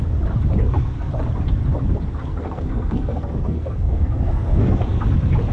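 Wind buffeting the microphone as a low, uneven rumble, with water splashing and slapping against the hull of a boat moving slowly forward.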